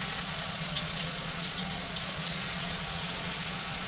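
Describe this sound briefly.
Hamburger patties sizzling in hot oil in a frying pan.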